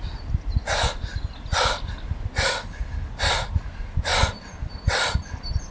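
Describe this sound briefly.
A man panting hard.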